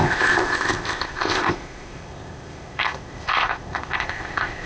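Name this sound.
plastic trim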